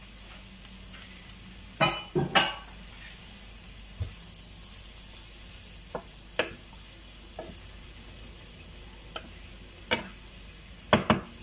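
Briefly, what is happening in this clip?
Wooden spatula stirring and tossing udon noodles and prawns in a nonstick frying pan over a faint steady sizzle, with scattered sharp knocks of the spatula against the pan.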